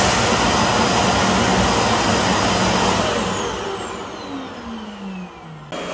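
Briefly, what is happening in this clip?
Ecovacs T9 Auto-Empty Station's suction motor running hard, drawing the dust out of the docked robot's dustbin.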